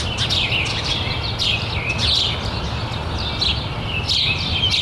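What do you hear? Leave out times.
Small songbirds chirping and twittering, a rapid run of short, mostly falling chirps, over a steady low rumble.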